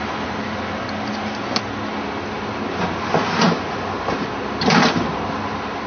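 Stainless steel coin tray of an Aristocrat slot machine being handled, with coins in it: a few sharp metal clicks, then a louder short rattle of metal and coins a little before the end.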